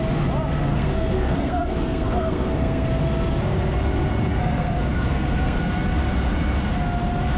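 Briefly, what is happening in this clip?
A military vehicle's engine runs loudly under load.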